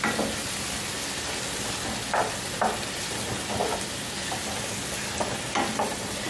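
Onions, red peppers and diced tomatoes sizzling steadily in butter in a stainless steel sauté pan, stirred with a wooden spoon that gives a few short sharp knocks and scrapes against the pan.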